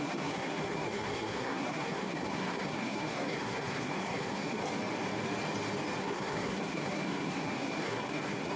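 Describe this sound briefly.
Steady hiss of gulab jamun dough balls deep-frying in a wok of oil over a gas burner, running evenly throughout with a few small clicks and ticks.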